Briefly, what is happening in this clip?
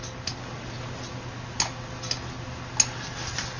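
Computer mouse clicking, a few sharp separate clicks spread out, over a low steady hum.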